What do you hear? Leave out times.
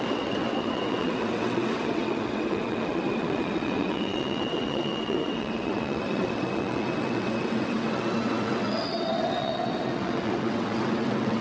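R160A subway train pulling into the station on a curved track.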